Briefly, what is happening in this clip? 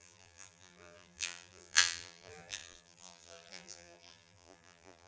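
Close-miked eating sounds: irregular wet mouth clicks, lip smacks and chewing as boiled pork, rice and cucumber are eaten by hand, with occasional light knocks on plastic plates and the serving dish.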